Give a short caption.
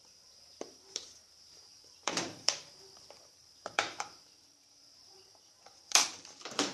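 Plastic casing of a washing-machine control board being pried open by fingernail: scattered clicks, snaps and scrapes.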